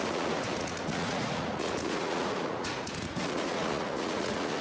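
Fireworks barrage: a dense, continuous stream of rapid overlapping bangs and crackling, with a fresh surge of shots about three and a half seconds in.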